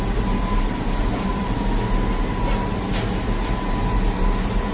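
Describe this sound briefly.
Automatic dough divider and belt conveyor running: a steady mechanical hum with a constant high whine and a few faint clicks.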